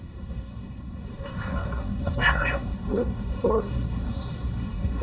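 A cat meowing faintly several times in short calls, with a slightly louder rising meow near the end.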